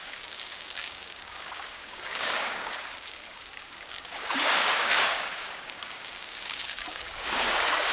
Sea Water on pebbles
Close-up recording of the peculiar sound made by water washing the pebbles on the beach of Etrétat (Northern France).
sea, beach, pebbles, water, seashore, field-recording